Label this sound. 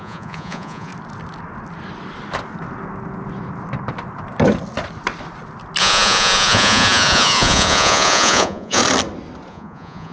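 impact driver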